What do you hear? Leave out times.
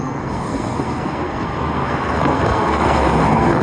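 Melbourne B2-class tram rolling slowly round curved track toward a depot.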